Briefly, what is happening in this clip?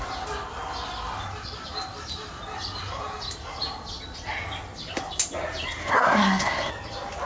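Backyard chickens clucking and crowing, mixed with rustling leaves and a couple of sharp clicks as calamansi branches are snipped with scissors.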